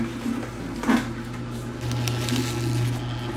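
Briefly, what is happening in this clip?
Kuvings whole slow juicer's motor and auger running with a steady low hum as whole kale leaves are pushed into the feed chute and crushed.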